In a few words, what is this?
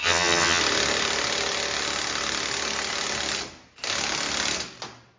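impact wrench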